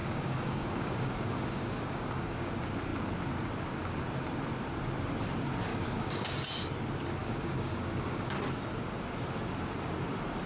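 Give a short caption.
Scattered clinks and knocks of plates, utensils and metal containers on a stainless-steel counter, in short clusters, over the steady hum of a kitchen extractor.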